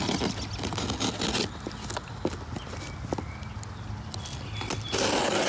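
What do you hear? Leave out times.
Packing tape on a cardboard box being slit with a folding knife and pulled back: scattered small clicks and scrapes.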